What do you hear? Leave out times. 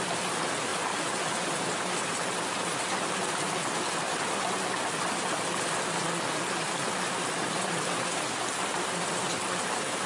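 Recorded rain: steady, even rainfall with a patter of drops.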